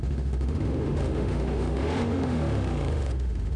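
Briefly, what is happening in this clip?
Can-Am Outlander 1000's V-twin engine running loud through a newly fitted RJWC aftermarket exhaust with its silencer insert not yet fitted: a deep idle.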